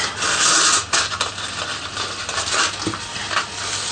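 Ribbon being pulled through the punched holes of a folded card box: a short rustling swish about a second in, then a few faint taps and crinkles of the card as it is handled.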